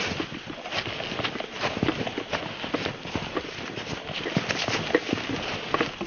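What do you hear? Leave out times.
Footsteps of several people walking through snow, a steady, irregular run of boot crunches close to the microphone.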